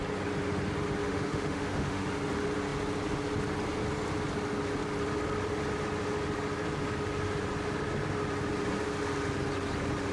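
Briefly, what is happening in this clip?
Small boat motor running at a steady speed.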